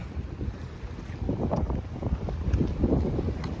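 Wind buffeting a phone's microphone in gusts, a rumbling that swells about one and a half seconds in.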